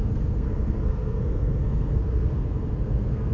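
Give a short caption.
S-Bahn passenger train running at speed, heard from inside the carriage: a steady rumble of the train on the track with a constant hum over it.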